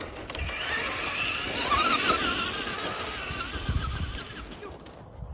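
RC car's motor whining at high pitch as it speeds across the lawn, the pitch rising and falling with the throttle. The sound fades as the car drives away near the end.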